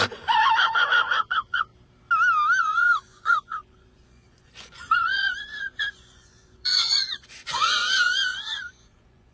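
A man's high, wavering whimpering wails, like crying, in about six short bursts with pauses between them.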